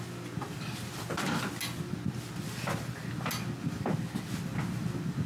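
Electric fan running on its lowest setting with a phone taped to it: a steady low motor hum with irregular knocks and rattles from the spinning phone, the loudest about one and a half seconds in.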